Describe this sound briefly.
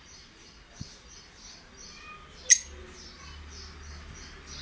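Small caged parrots, masked lovebirds and conures, chirping and twittering in a steady stream of short high chirps.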